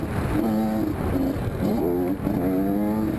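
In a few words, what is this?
dirt bike engine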